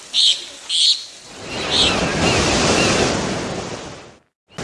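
Ocean wave surging in and washing back out, a broad swell of noise that builds and fades over about three seconds, with a few short high chirps before it and just after.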